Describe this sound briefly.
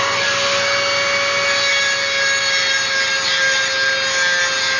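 Dremel rotary tool running at a steady high whine, its small abrasive bit grinding a steel part held in locking pliers, with the scratchy rasp of stone on metal.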